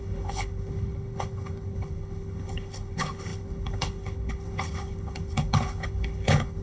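Hand kneading a soft tofu, flour and tapioca dough in a plastic bowl: faint squishing and rubbing with scattered light clicks, and a sharper knock about six seconds in. A steady faint hum runs underneath.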